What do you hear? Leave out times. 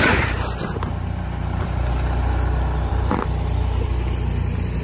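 A steady low engine drone.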